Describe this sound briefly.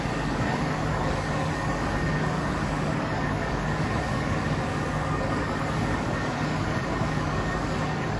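Heyligenstaedt Heynumat 21U CNC lathe running under power.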